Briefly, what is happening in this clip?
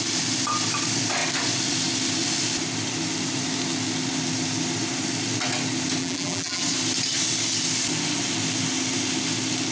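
Vegetables sizzling in a hot pan while a spatula stirs them, with occasional scrapes and taps of the spatula on the pan.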